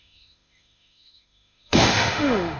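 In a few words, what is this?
rifle shot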